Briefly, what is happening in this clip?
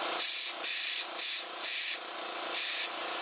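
Small electric air compressor running steadily with a hum and hiss as it inflates an electric scooter's 10-inch inner tube.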